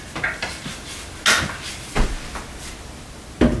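A few short knocks and clunks of the wooden changing-table frame and panels being handled and fitted together, the loudest about one and a half seconds in and just before the end.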